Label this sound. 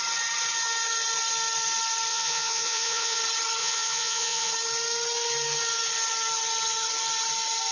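CNC router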